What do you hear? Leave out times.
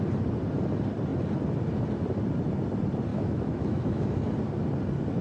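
Semi truck's diesel engine and road noise heard from inside the cab while driving: a steady, mostly low-pitched noise.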